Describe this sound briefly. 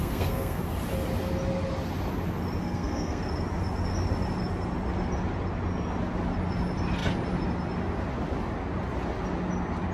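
GO commuter train's diesel locomotive running steadily at the station platform: a low engine rumble with a few faint clicks.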